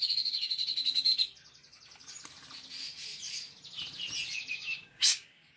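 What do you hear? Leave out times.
Grey-cheeked bulbul (cucak jenggot) chattering loudly, with rapid trills and harsh notes in quick bursts.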